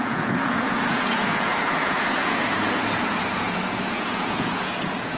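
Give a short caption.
Cars passing on a city street.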